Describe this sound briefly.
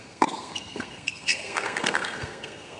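Tennis rally on a hard court.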